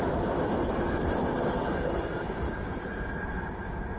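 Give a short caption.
Locomotive-hauled passenger train's coaches rolling over the rails as the train departs, the rumble fading steadily as the last coach pulls away.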